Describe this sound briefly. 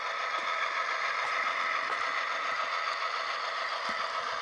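Model diesel locomotive running with a Tsunami sound decoder playing GE Evolution-series (Gevo) engine sound through its small speaker, heard together with the rattle and clatter of the train's wheels on the track.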